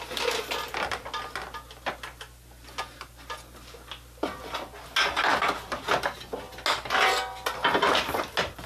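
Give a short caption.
Irregular clinks, knocks and scrapes of metal and plastic parts as a car radiator is set into the core support and bolted in place, coming in several separate bursts of handling noise.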